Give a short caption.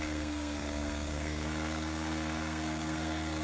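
Small-displacement race sportbike engine at full throttle, heard from on board with wind rush.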